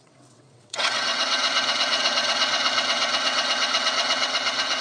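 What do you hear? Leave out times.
A few clicks.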